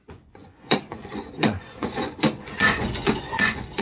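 Homemade treadle hammer worked by foot, its hammer head striking the steel anvil plate over and over in ringing metallic clanks, under a second apart, getting louder through the second half.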